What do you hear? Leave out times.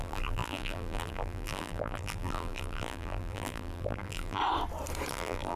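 Close-miked eating sounds.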